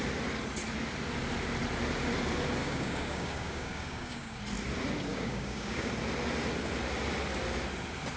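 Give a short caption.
Heavy diesel earthmoving machinery running steadily under load.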